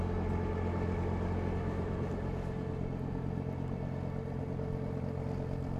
Jezioro Wdzydze - Rejs 2
Dźwięk nagrany podczas Rejsu w ramach projektu : "Dźwiękohistorie. Badania nad pamięcią dźwiękową Kaszubów".
Zabrody, Poland, 13 June